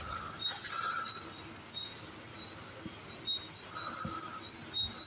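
Crickets chirring steadily in the dark, a high continuous trill with shorter chirps repeating over it every half second or so. A brief low thump sounds right at the start.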